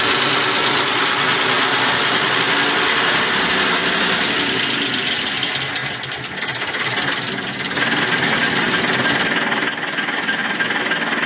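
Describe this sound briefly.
AEC Regent III RT bus's 9.6-litre six-cylinder diesel engine starting up.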